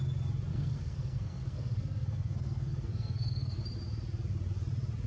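An engine running steadily, a constant low hum. A faint short high whistle comes in about three and a half seconds in.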